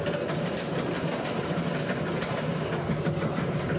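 Belt-driven rubber sheet rolling mill running steadily, its grooved rollers pressing a coagulated latex sheet into a flat sheet of natural rubber.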